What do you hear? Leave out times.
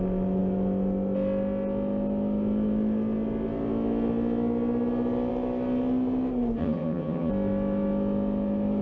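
Honda Civic Type R EP3's 2.0-litre four-cylinder engine heard from inside the cabin under hard acceleration.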